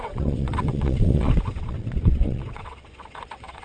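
Mountain bike rattling and knocking as it rides down a rough rocky trail and steps, with a dense rumble of tyre and frame impacts for about the first two and a half seconds, then lighter scattered ticks.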